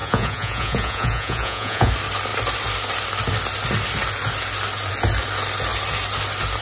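Sliced onions, bacon and tomato paste sizzling in lard in a stainless steel pot while being stirred with a wooden spoon. A steady frying hiss, with a few faint clicks of the spoon against the pot.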